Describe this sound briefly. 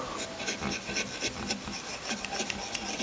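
Hand carving gouge cutting fine hair lines into dry wood.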